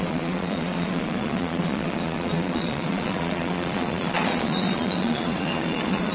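Passenger train rolling slowly alongside the platform as it pulls in to stop, a steady rumble of wheels on rail. From about halfway through come short high-pitched squeals of wheels against rail and a sharp clack.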